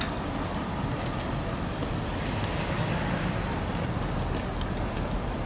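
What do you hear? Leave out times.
Steady street traffic noise, with a few light knocks scattered through it.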